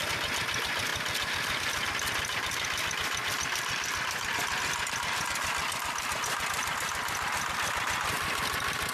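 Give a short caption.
Two-wheel hand tractor's single-cylinder Yanmar diesel engine running steadily with a fast, even chug while the machine works a flooded rice paddy on iron cage wheels.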